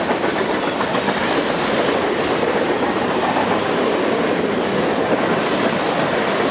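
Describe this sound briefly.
Covered hopper grain cars of a freight train rolling past: a steady clatter of steel wheels on the rails, with repeated clicks as the wheels cross rail joints.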